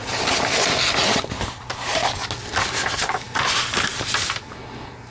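Handling noise: a diamond-painting canvas and its clear plastic cover rustling and scraping as they are moved about on a light pad, in irregular strokes that die away after about four and a half seconds.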